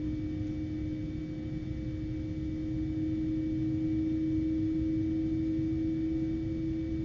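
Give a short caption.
A Boeing 787-9's GEnx engine starting, heard inside the cabin over a low rumble: a strong hum creeps slowly upward in pitch.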